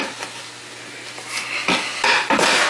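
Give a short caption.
Plastic PVC pipe parts and a primer can being handled and set down during priming: a handful of sharp knocks and clatters.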